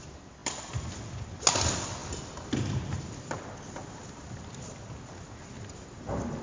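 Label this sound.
badminton racket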